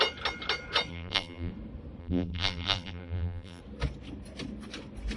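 A Hong Kong tram's foot-operated gong, rung in a quick run of about five dings, then three more about a second later. The tram's low running rumble sits underneath.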